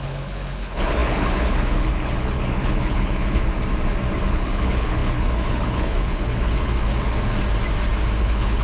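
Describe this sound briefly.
Vehicle driving, a steady engine and road rumble.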